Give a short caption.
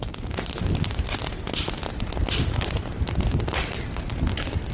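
Small wood fire in a mini wood stove crackling faintly.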